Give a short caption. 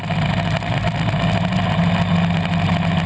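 KTM 350 EXC-F dirt bike's single-cylinder four-stroke engine running steadily as the bike is ridden, heard from on board.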